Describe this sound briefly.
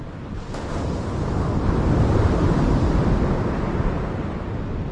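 Surf breaking and washing up a sandy beach.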